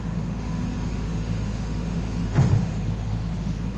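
Excavator's diesel engine running steadily, with a sharp clunk at the start and a louder metal clunk a little past two seconds in.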